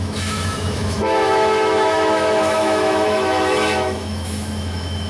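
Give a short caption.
A CSX GE AC4400CW diesel locomotive's multi-chime air horn sounding six blasts, four long and two short, played as a horn show. Underneath runs the steady low drone of the diesel engines as the freight approaches.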